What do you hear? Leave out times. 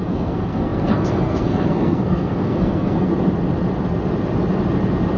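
Steady road and engine rumble heard inside the cabin of a moving car.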